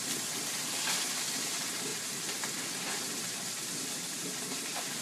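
Oil sizzling steadily in a frying pan on medium heat as raw turkey burger patties are laid into it, with a few faint clicks.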